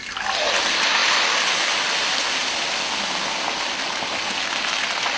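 Whole sea bass dropped into hot oil in a wok, the oil breaking into a loud, steady deep-frying sizzle that starts suddenly and holds. This is the first stage of red-braising: the fish is being fried to set its skin before it is braised.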